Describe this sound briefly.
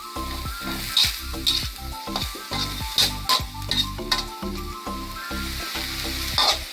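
Metal spatula scraping and clacking against a wok in irregular strokes, with pork and shredded bamboo shoots sizzling as they are stir-fried.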